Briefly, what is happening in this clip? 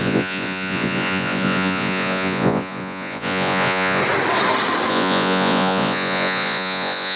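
Jet airliners on low final approach passing close overhead, engines running with a loud rumble and a high whine. The sound breaks off and changes abruptly several times as one approach gives way to another.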